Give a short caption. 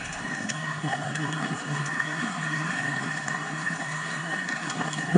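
Underwater recording of a scuba diver breathing through a regulator.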